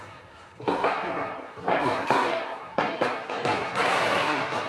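Footsteps on old wooden floorboards, a dull thud roughly once a second.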